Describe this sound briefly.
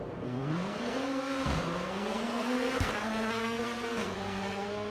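Rally car's turbocharged four-cylinder engine revving hard and shifting through the gears, its pitch sweeping up and down repeatedly.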